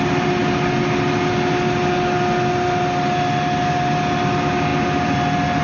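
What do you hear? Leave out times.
ACE/TLD 55-ton aircraft ground air-conditioning unit running: its Deutz diesel engine drives a Frick screw compressor at a steady speed, with a constant whine over the engine's hum.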